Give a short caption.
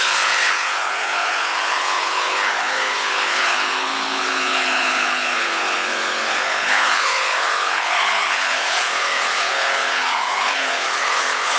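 Electric rotary buffers polishing aluminum truck wheels: a steady motor whine whose pitch sags and rises as the buff loads against the wheel.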